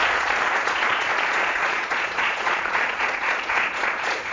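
Studio audience applauding steadily, many hands clapping together, the applause slowly thinning towards the end.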